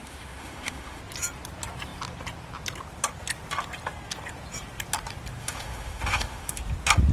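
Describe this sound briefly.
Close-miked eating sounds: scattered soft clicks and smacks of chewing and of chopsticks on food and the grill plate.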